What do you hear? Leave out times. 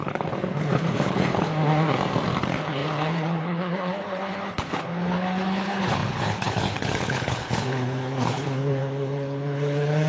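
Ford Escort WRC's turbocharged four-cylinder rally engine at full throttle, revving up through the gears with the pitch climbing and dropping back at each upshift, and a few sharp cracks.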